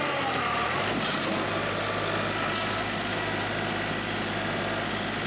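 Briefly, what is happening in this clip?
Kubota L3301 HST compact tractor's three-cylinder diesel engine running hard as the tractor pushes a giant log with its dirt-loaded front bucket.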